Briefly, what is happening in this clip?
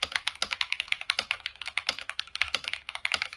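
Fast, steady typing on a VN66 (MK66 Pro) mechanical keyboard fitted with KTT Red Wine linear switches lubed with Krytox 205g0, with PE-foam and foam mods and lubed stabilisers: a dense run of keystrokes, broken by short pauses a few times.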